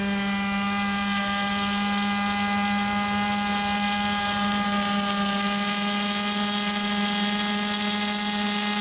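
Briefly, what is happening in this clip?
Small nitro glow engine on a radio-controlled airboat, running at high revs with its air propeller: a steady high-pitched buzz.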